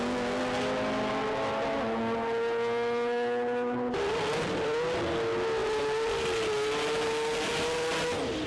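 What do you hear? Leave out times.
Drag racing car engines held at high revs during burnouts, with tyre noise. The first engine note climbs slowly.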